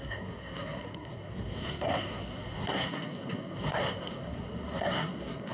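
Kitchen knife cutting dark bread into cubes, each stroke ending in a sharp knock, roughly once a second from about one and a half seconds in.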